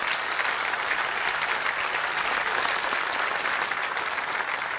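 A large audience applauding steadily, dense clapping that swells and holds, then begins to thin out near the end.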